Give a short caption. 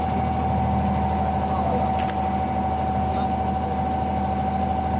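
Inboard engine of a wooden abra water taxi running steadily under way, heard from on board: a constant low drone with a steady whining tone over it.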